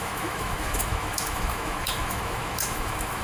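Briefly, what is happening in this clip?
Close-up eating sounds of rice and dal being mixed and eaten by hand: scattered sharp wet clicks from the mouth and fingers, with soft chewing.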